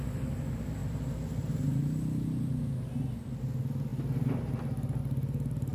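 Komatsu hydraulic excavator's diesel engine running steadily as its grapple swings a bundle of logs onto a truck, rising briefly in pitch and level about one and a half to two and a half seconds in.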